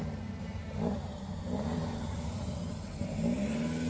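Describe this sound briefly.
Classic sports car engine accelerating, its pitch rising in several sweeps as it revs up.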